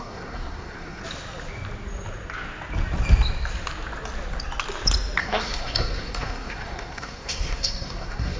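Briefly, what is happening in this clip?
Table tennis rally: the celluloid ball clicking off the bats and bouncing on the table in a long exchange, the defensive player chopping it back again and again.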